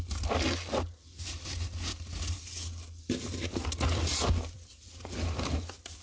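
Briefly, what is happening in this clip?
Gloved hand digging into and scraping thick powdery frost in a deep freezer, crunching and rustling in irregular strokes with brief pauses.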